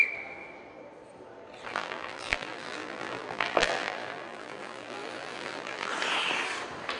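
Ice hockey play: a sharp crack with a short ringing tone right at the faceoff, then sticks and puck clacking a few times and skates scraping the ice, with spectators' voices underneath.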